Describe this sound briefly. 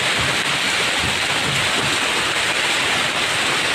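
Heavy rain falling steadily, a dense even hiss.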